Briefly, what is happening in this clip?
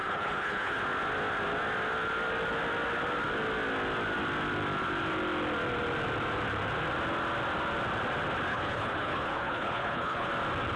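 Dirt late model sportsman race car's engine heard loud from the cockpit, its pitch rising and falling as the throttle is worked in the first part.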